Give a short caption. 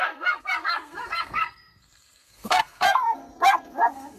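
Miniature schnauzer barking in repeated loud bouts of high, yelping barks, many falling in pitch, with short pauses between bouts: alert barking at someone heard nearby.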